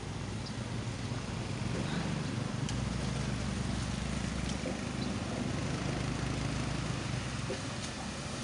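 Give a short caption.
Diesel engine of a heavy Hino tanker truck running at low speed as it approaches.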